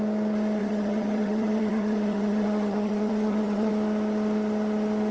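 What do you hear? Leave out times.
Spindle moulder running with a steady hum.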